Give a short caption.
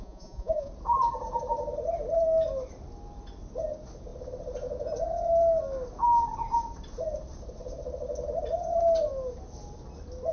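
Caged doves cooing over and over.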